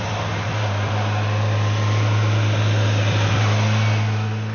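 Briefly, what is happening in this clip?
Motorcycle engines accelerating and easing off through bends, pitch rising and falling as the bikes pass, in a few separate passes.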